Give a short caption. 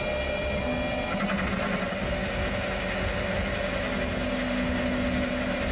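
Wabeco D6000 metal lathe running while a turning tool cuts down the outside diameter of a 4140 steel disc.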